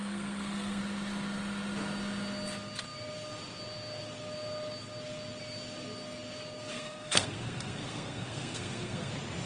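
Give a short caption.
Steady low hum of plant-room equipment.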